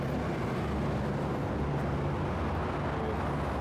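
Steady rumble of road traffic passing close by, a constant wash of engine and tyre noise with no distinct single event.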